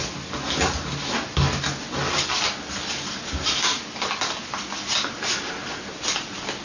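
A 10-euro banknote crinkling and rustling between the fingers as it is folded and creased, in quick irregular crackles, with a soft low bump about one and a half seconds in.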